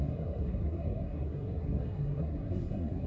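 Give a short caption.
Inside an articulated city bus under way: steady engine and drivetrain rumble, with a faint whine rising and falling in pitch.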